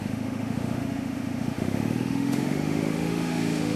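Petrol engine of a lure-coursing machine idling, then revving up with a rising pitch about two seconds in and holding at higher revs as the lure is set running.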